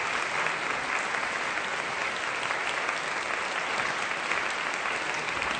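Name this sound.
applause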